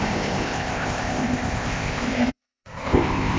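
Massey Ferguson 375 tractor's four-cylinder diesel engine running steadily while its front blade pushes soil. The sound cuts out for a moment about two-thirds of the way through, then carries on.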